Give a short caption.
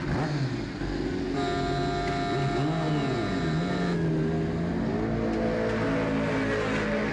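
Kawasaki ZX-6R supersport motorcycle engines running, revs rising and falling as they are blipped.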